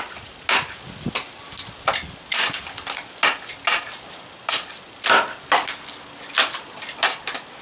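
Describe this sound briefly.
Modified carpenter hatchet hewing a pole of partly seasoned cherry.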